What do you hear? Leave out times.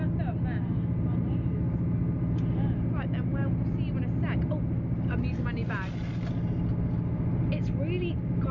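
Steady low rumble and hum of a passenger train running, heard from inside the carriage.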